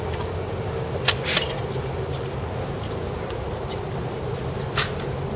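Sharp clicks from a ceremonial rifle guard's drill movements as he handles his rifle: two close together about a second in and one more near the end, over a steady low outdoor hum.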